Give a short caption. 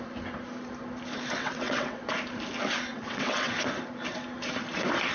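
Wooden spoon stirring a wet ricotta and spinach filling in a plastic bowl.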